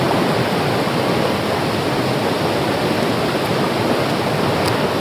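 Small mountain stream running over rocks: a steady, even rush of water.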